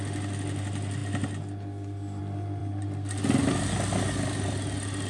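Industrial sewing machine stitching a seam over a steady low motor hum. The running gets louder and busier for about a second, a little past halfway.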